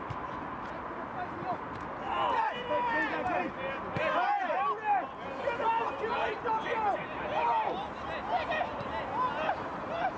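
Footballers shouting short calls to one another during play, over steady background noise.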